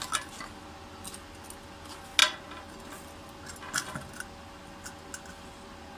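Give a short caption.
Irregular metal clinks, knocks and scrapes as a small welded steel workpiece and the earth clamp gripping it are handled with a gloved hand on a stone surface. A faint steady hum sits underneath.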